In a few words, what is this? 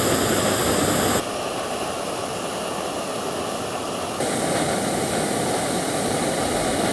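camp stove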